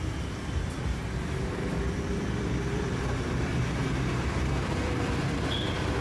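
Road traffic noise: a steady low rumble of vehicles running past.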